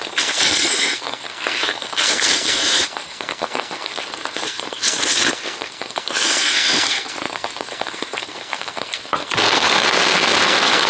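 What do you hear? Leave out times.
Scattered short sounds of a person eating noodles.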